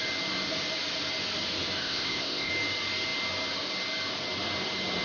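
LINAX K-30ENV floor grinder grinding a concrete floor, with its hose-connected dust extractor sucking up the dust: a loud, steady whirring hiss with a steady high whistle in it.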